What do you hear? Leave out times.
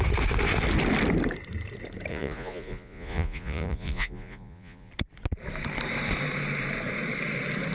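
Scuba diving heard underwater.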